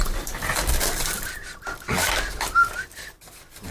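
Cardboard Bowman's Best hobby box and its foil card packs being handled and opened by hand: faint crinkling with light taps and scrapes.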